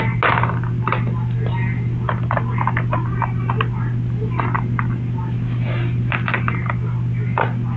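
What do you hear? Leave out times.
Small plastic toy figures clicking and clattering as they are set into a plastic toy car: a scatter of light, irregular knocks, over a steady low hum.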